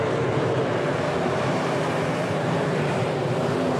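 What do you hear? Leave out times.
A field of semi-late model dirt track race cars running their V8 engines hard. The engines blend into one loud, steady drone whose pitch wavers as the pack circles the track.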